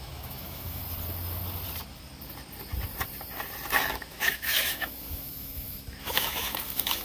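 Plastic zip-top bags of gravelly paydirt being handled: scattered rustling and small clicks, busier in the second half.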